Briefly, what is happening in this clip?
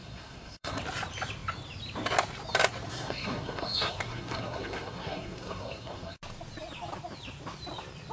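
Domestic chickens clucking throughout.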